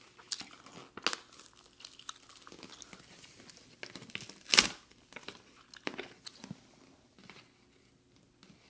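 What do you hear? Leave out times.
Close-miked chewing of potato chips: irregular crunches and clicks, a few of them sharp.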